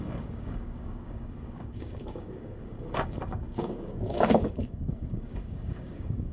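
Low steady rumble of a boat underway, with a few sharp clatters and scrapes of gear being handled about halfway through, the loudest just past the middle.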